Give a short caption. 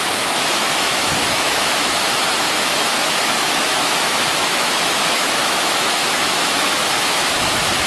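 Waterfall cascading down stepped rock ledges into a pool: a steady, unbroken rush of falling water.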